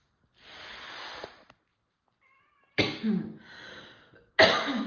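An agitated domestic cat hissing, then giving two loud growling yowls, the second the loudest: the sounds of an angry, defensive cat.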